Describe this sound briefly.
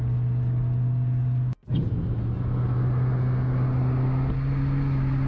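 Steady low drone of a car's engine and exhaust at highway cruising speed, heard from inside the cabin over road and wind noise.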